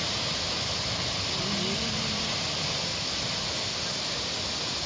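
Multi-tiered waterfall cascading into pools: a steady, even rush of falling water.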